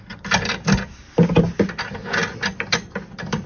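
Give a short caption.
Clicks, knocks and rubbing as a braided steel flexi hose and its brass fitting are handled and pushed into place inside a plastic cistern frame.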